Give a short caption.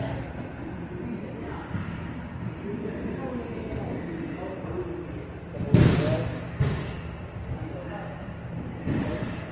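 Bare feet and bodies thumping on foam grappling mats during standing no-gi sparring: a dozen or so dull thuds at irregular intervals.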